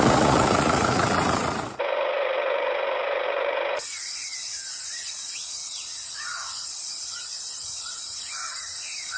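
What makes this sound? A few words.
insects and birds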